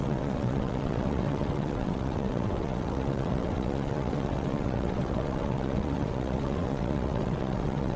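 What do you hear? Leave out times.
Diesel engines in a U-boat's engine room running steadily: a dense, even, loud rumble that does not change.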